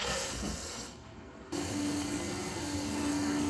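Two metallic bangs as the enclosure door of a Tormach 1100MX CNC mill is shut. About one and a half seconds in, the mill is running: a steady spindle tone under the hiss of flood coolant spraying while a 1/16-inch end mill takes light passes.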